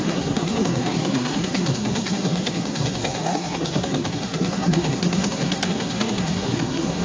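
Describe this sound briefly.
7¼-inch gauge miniature train running along its track, heard from the train itself: a steady, fast clatter of wheels and running gear.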